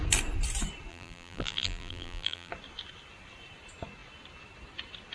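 Small metal clicks and ticks from a screwdriver turning in a Honda CRF250L cam chain tensioner as its spring is wound back into the housing. The clicks are sparse and irregular, after a short handling rustle near the start.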